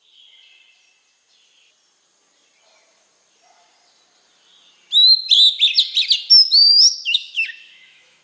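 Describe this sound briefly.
An oriental magpie-robin singing two bursts of rich, rapid whistled phrases, full of quick upward and downward slurs.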